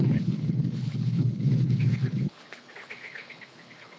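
Loud, blustery wind rumble on the microphone, which cuts off suddenly about two and a half seconds in. Faint bird chirps follow in the quieter outdoor background.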